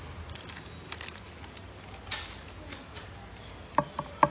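A small steel spoon working chilli powder on a ceramic plate: faint scraping, then three quick ringing clinks of the spoon against the plate near the end.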